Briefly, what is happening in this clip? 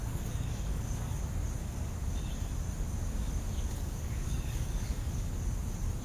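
House sparrows giving short, scattered chirps while feeding, over a steady high-pitched insect drone and a low rumble.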